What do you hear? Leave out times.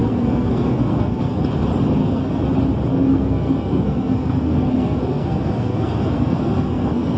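MTA S79 city bus driving, heard from inside the cabin: steady engine and road noise with a droning tone that slowly rises and falls as the bus speeds up and slows.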